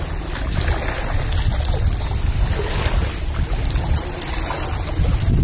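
Wind buffeting the microphone by the open sea, a low rumble that gusts louder near the end, over a steady faint high hiss.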